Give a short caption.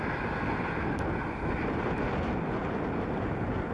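Distant steam locomotive, a BR Standard Class 4 2-6-4T tank engine, working a passenger train, heard as a steady rumble under wind buffeting the microphone.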